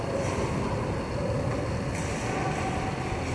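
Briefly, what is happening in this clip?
Reverberant hall ambience of a roller hockey game: a steady rumble of skate wheels rolling on the court, with faint distant shouts and a few light clicks of sticks and ball.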